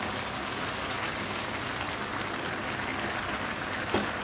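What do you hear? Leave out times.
Hot water sizzling and bubbling in a hot non-stick skillet of toasted tube pasta and mince sauce, the hiss slowly dying down as the liquid settles to a simmer. A spoon stirs the pasta and knocks against the pan now and then.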